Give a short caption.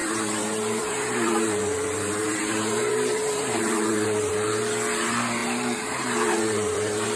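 Bissell PowerForce bagged upright vacuum cleaner running on a rug.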